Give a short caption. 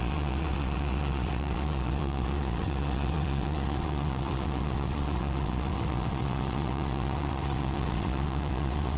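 Engine of a sand dredger pump running steadily, over the constant rush of water and sand slurry being jetted and sucked out of a ship's hold.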